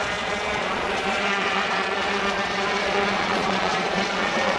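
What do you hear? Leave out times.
A pack of 125cc two-stroke single-cylinder Grand Prix racing motorcycles running at high revs, many engines overlapping, their pitches rising and falling through gear changes.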